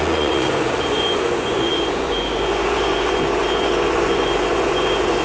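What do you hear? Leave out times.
Reversing alarm giving a steady series of short, evenly spaced high beeps as a Škoda 24Tr Citelis trolleybus backs off a railway flat wagon. Under it is the steady drone of the trolleybus's diesel auxiliary generator, which drives it off the overhead wires.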